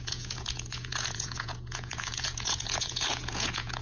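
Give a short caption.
Foil trading-card pack wrapper crinkling and being torn open by hand.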